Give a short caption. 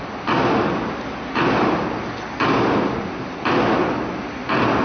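Steady time-keeping beat for a mass PT drill.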